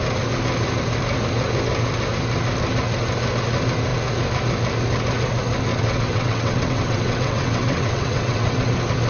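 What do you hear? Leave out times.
Small horizontal metal-cutting bandsaw running steadily, its blade sawing through a short piece of round metal stock clamped in the vise. There is a steady high whine over the motor's low hum.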